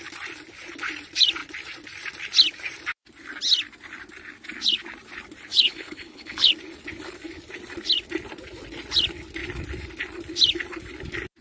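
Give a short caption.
Hand milking a cow into a steel pail.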